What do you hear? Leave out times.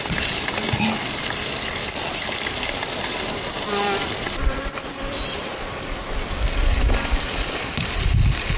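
Small hand hoe chopping and scraping soil around cabbage seedlings.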